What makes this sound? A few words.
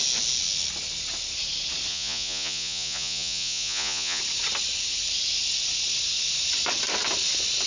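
insects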